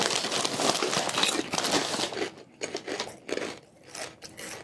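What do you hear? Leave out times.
Close-up mouth sounds of SunChips Spicy Jalapeño black bean chips being bitten and chewed: irregular sharp crunches.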